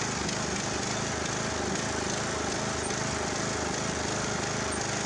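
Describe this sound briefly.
Craftsman riding lawn mower engine running hard and loud under load as the mower churns through mud, with a rapid, even pulsing and a slightly wavering pitch.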